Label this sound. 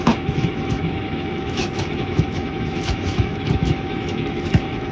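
scissors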